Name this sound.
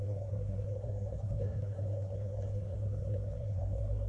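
hum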